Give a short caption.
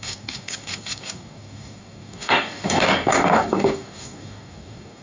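A bonsai root hook scraping and raking through the soil and roots of a root ball as the roots are teased out, a quick run of short scratchy strokes.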